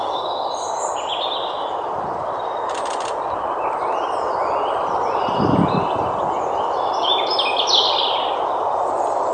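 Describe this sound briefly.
Songbirds chirping and singing over a steady background hiss.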